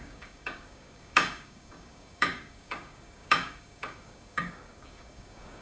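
Loose anti-roll bar drop link knocking as it is worked by hand, a sign of a worn or loose drop link. It gives a string of sharp knocks about a second apart, the loudest about one and a half seconds in, with fainter clicks between.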